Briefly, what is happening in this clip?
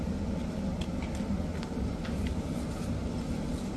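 Steady low rumble of a large hall's background noise, with a few faint ticks.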